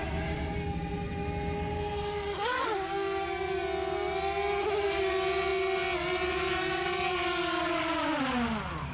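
An engine running steadily at high revs, with a brief rev about two and a half seconds in; near the end its pitch drops and it fades out.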